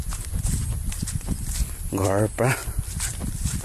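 Steady low rumble of wind on a phone microphone, with light footsteps in grass. A short voice of two quick syllables comes about two seconds in.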